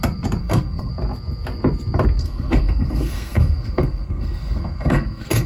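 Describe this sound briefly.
Scattered small clicks and taps of a plastic toy-train car body, screws and a hand screwdriver being handled as a screw is driven back into the plugged hole. A faint steady high tone runs underneath.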